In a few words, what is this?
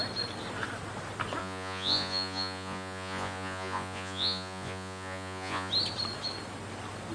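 bird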